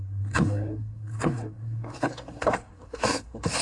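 Cleaver chopping green pepper on a wooden cutting board: a series of separate sharp knife strikes on the board. A low steady hum runs underneath and stops about two seconds in.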